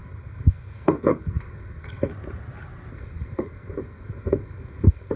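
Scattered knocks and clicks of kitchen containers being handled and set down, with two louder thumps about half a second in and near the end.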